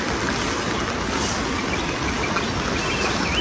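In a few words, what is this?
rain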